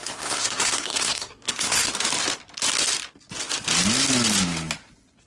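Tissue and wrapping paper crinkling and rustling in several irregular bursts as it is handled and pulled out of a sneaker box. About four seconds in, a man gives a short wordless hum.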